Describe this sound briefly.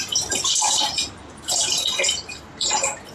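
Kitchen tap water running and splashing in the sink, on and off in irregular spurts, as hands rinse something in a bowl under it.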